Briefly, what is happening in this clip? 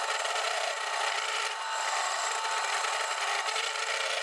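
A metal lathe turning a steel workpiece while a homemade brazed-tip parting tool cuts a groove into it: a steady high ringing over a hiss.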